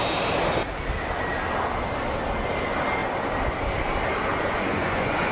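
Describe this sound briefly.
Jet airliner turbofan engines running, a steady roar of airliners on approach and on the ground. The roar shifts abruptly several times as one aircraft gives way to the next.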